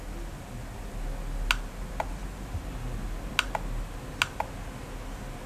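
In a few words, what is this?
computer mouse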